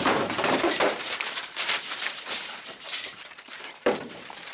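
Elk hooves clattering and thumping on the floor of a stock trailer as the elk jump out onto hay and gravel, with knocks against the trailer, dying down after about two seconds.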